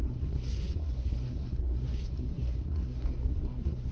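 Steady low rumble of a car rolling slowly, heard from inside the cabin.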